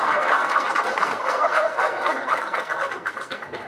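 A group of people laughing together, many voices overlapping, dying down near the end.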